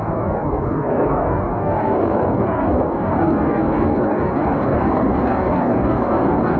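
Jet airliner's engines close by, a loud, steady rush of jet noise that grows slightly louder, with faint engine whines over it, a high one coming in about two and a half seconds in.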